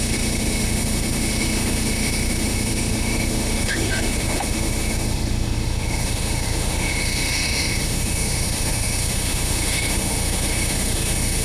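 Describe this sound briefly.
Aerial ladder fire truck's engine running with a steady drone while the ladder pipe flows water.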